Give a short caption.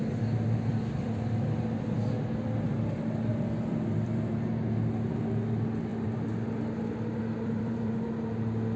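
EG2Tv 'Ivolga' electric train at the platform, its electrical equipment giving a steady hum with a pulsing lower hum beneath and a faint whine that slowly falls in pitch.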